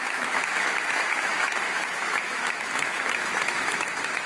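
Crowd of spectators applauding steadily: many hands clapping at once, welcoming a tennis player announced onto the court.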